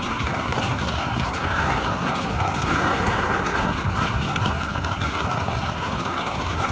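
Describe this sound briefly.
Steady rain falling, an even hiss without change.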